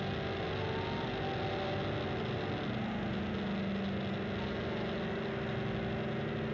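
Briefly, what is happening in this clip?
A live rock band's droning intro: held, sustained notes over a dense steady wash, likely from guitars and effects.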